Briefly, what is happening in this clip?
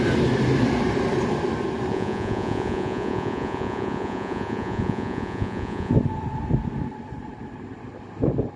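Passenger train of double-deck coaches passing along the platform.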